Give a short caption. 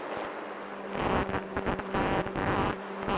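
Onboard audio of a radio-controlled Cessna 188 model in flight: its motor drones steadily under a rush of air.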